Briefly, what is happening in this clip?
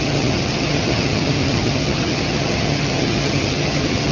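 Water pouring over a long low weir and rushing across a flooded causeway.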